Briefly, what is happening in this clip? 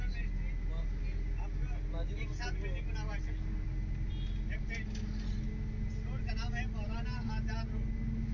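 Engine and road rumble heard from inside a moving vehicle: a loud, steady low rumble with an engine hum, and people talking now and then.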